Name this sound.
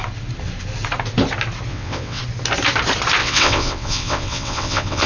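paper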